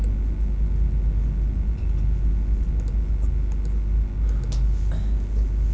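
A few scattered computer mouse clicks over a steady low electrical hum.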